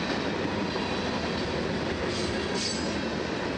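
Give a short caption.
Freight train's covered hopper cars rolling past: a steady rumble of steel wheels on the rails.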